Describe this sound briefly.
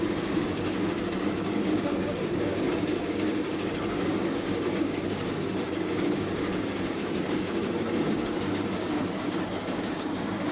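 Arecanut dehusking machine running steadily: its motor and rotor run with a continuous dense rattle as nuts and stripped husks pass through and tumble down the chutes.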